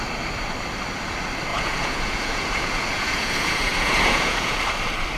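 Ocean surf: whitewater from breaking waves washing through the shallows as a steady rush of noise, swelling once about four seconds in.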